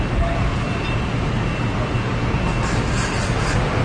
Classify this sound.
Sound effects > Human sounds and actions